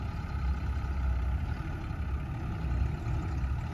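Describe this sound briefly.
1995 Ford LNT9000 tender truck's diesel engine running as the truck moves across a field.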